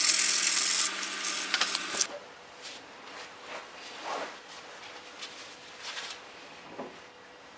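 A scratchy rubbing of a pad worked by hand over the wooden knife handle, over a steady hum, stopping abruptly about two seconds in. After that only faint room sound with a few soft handling noises.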